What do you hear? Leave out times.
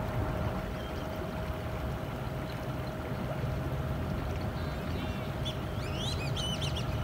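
Steady hum of a boat's motor over a low rumble of water and hull.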